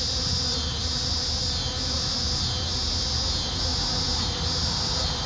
A post for World Honey Bee Day! Honey bees swarming a flowering shrub. Cicadas. Passing traffic.